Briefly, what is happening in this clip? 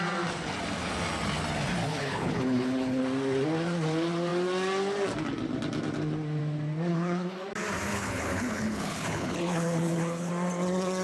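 Rally cars at full speed on a wet tarmac stage, one after another. Their engines rev up and drop back again and again as the drivers change gear and lift for corners, with tyre and spray hiss, and the sound cuts abruptly from one car to the next a few times.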